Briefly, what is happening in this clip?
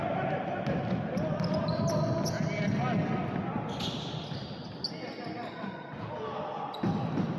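Basketball game sounds in a gym: a ball dribbled on the hardwood court, with players and spectators shouting and talking.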